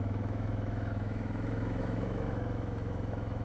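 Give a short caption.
Suzuki DR650's single-cylinder four-stroke engine running steadily under way, a fast even thumping pulse with little change in speed.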